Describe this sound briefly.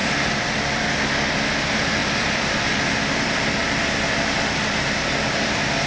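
Circular-saw woodworking machine running and ripping timber fed along its carriage: a loud, steady machine drone with a constant low hum.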